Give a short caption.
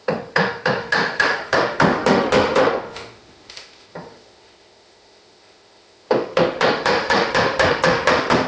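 A chisel being struck in quick runs of blows, chopping the waste out between the pins of a half-blind dovetail in a hardwood drawer front.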